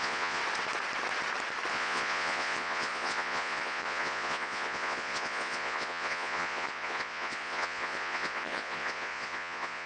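Large concert-hall audience applauding: a dense wash of clapping with single sharp claps standing out, easing slightly toward the end.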